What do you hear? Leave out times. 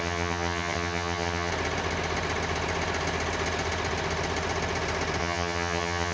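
C-130J Super Hercules's four turboprop engines at takeoff power during the takeoff run: a steady drone with a constant low hum.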